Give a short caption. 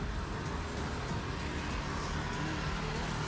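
Steady city street traffic noise heard while riding a bicycle along the road, with motorcycle engines running close by.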